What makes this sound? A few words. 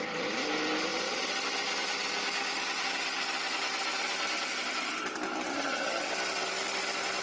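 snowmobile engine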